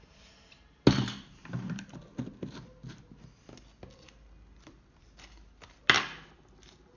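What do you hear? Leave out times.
Handling noises on a wooden tabletop: scattered light clicks and taps of a metal spoon and paint pots.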